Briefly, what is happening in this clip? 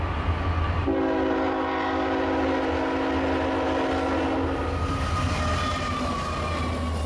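CN ET44AC's Nathan K5HL air horn sounding two long blasts over the rumble of the approaching diesel locomotives. The locomotives pass, and the freight cars roll by with clickety-clack and high wheel squeal.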